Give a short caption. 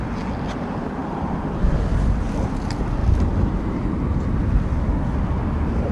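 Dirt bike engine running while being ridden, with wind buffeting the microphone.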